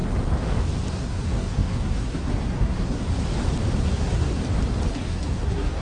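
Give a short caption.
Lava fountains along an erupting volcanic fissure: a steady deep rumble with faint crackles from the spattering lava.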